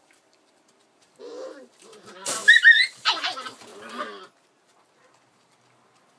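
Rough collie puppies vocalising as they play-fight: a short call about one and a half seconds in, then a high squeal near the middle followed by a few more yips, all over by about four and a half seconds.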